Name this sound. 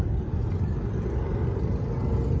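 rumble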